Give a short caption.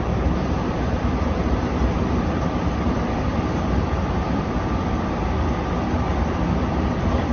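JR West 221 series electric train running steadily at speed: a continuous rumble with a steady hum held throughout.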